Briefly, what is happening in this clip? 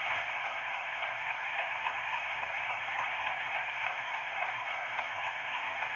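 Diesel engine sound of a Class 31 locomotive played by a DCC sound decoder through a model's small, thin-sounding speaker, running steadily.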